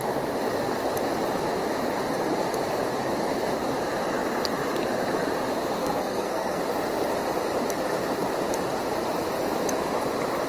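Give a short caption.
Shallow stream rushing steadily over rocks.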